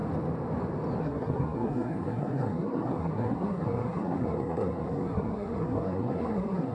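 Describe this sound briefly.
Jet airliner cabin noise in flight, heard from a window seat: an even, unchanging rush of engine and airflow sound with a faint steady hum.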